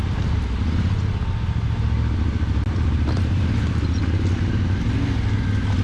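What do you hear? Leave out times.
Off-road motorcycle engine running steadily at low revs, with a few faint light clicks over it.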